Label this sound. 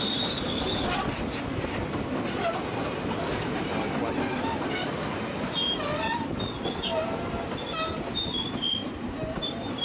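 train wheels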